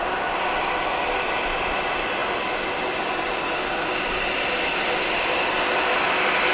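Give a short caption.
Airbus A320-232's IAE V2500 turbofan engines running at taxi power as the airliner taxis, a steady jet whine with several held tones over a rushing hiss.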